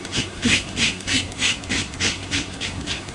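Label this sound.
razor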